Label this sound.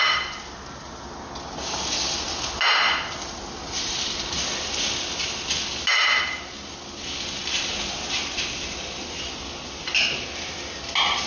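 spoon and bowl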